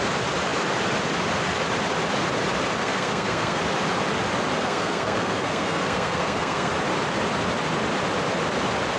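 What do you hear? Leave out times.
Mountain stream rushing over rocks and through small rapids: a steady, even rush of water.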